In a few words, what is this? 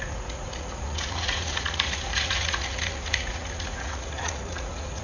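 sluice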